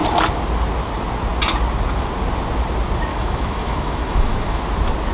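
Steady high-pitched insect chorus, crickets or cicadas, with a single light click about one and a half seconds in.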